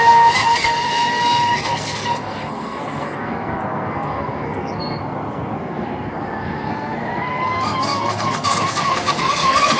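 Sonicwake V2 RC speedboat's electric motor whining at full speed: a high steady whine jumps in at the start and holds for about two seconds, fades, then comes back in the second half and wavers up and down with spray noise before cutting off near the end. The hull is running a little bouncy.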